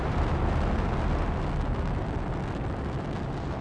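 Rocket launch roar: a loud, steady, deep rumble that slowly grows quieter.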